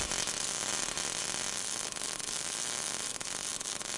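Steady crackling hiss of an electric welding arc.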